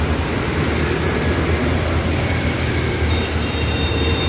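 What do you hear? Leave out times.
City street traffic noise.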